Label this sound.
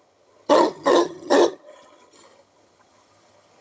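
dog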